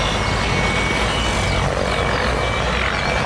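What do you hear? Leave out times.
Electric 700-size RC helicopter (Compass Chronos 700) flying 3D aerobatics at a low 1400 RPM headspeed.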